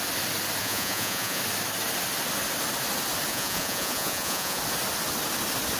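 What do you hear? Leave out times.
Hot-spring water cascading down white, mineral-crusted terrace walls and pouring from a wall spout: a steady, even rush of falling water.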